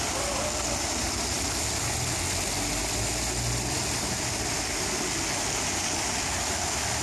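Water-curtain fountain falling from a pergola into a pool, a steady splashing hiss.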